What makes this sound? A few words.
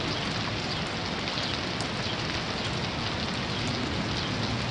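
rain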